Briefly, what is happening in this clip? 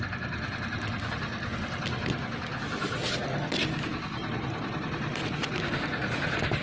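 A steady mechanical hum, with a few light clicks.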